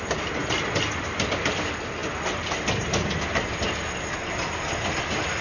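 Miniature passenger train running along its track, heard from aboard: a steady rumble of wheels on rail with frequent clicks and clacks over the rail joints.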